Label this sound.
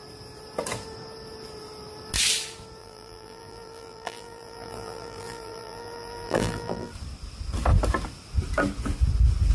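tool strikes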